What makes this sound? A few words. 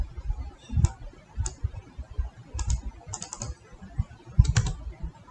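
computer mouse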